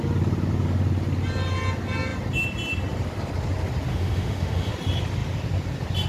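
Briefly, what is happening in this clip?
Road traffic of auto-rickshaws, motorcycles and cars.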